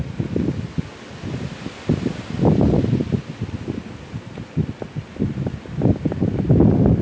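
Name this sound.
wind noise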